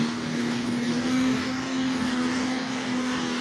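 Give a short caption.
International Harvester 1466 pulling tractor's turbocharged diesel engine at full throttle while dragging a sled.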